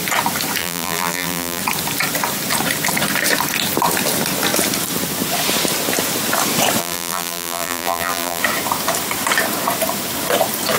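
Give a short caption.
Bull terrier chewing raw food: irregular crunches and sharp bites, in uneven clusters.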